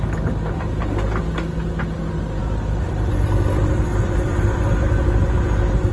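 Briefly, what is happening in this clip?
JCB 3DX backhoe loader's four-cylinder diesel engine running steadily under hydraulic load while the backhoe arm digs and lifts soil. A handful of sharp clanks from the bucket and arm linkage.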